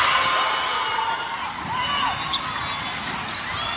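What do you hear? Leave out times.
Indoor volleyball play echoing in a large hall: balls being struck and bouncing, short shoe squeaks on the court, and the chatter and calls of players and spectators throughout.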